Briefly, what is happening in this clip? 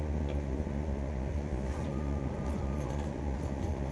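Steady low hum inside the passenger car of a stationary Akita Shinkansen Komachi train (E6 series), its onboard equipment running while it stands at the platform.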